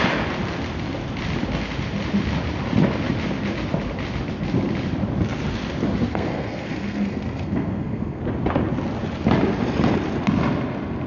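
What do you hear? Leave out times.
Consumer fireworks going off many at once: a constant rumble of overlapping distant bangs.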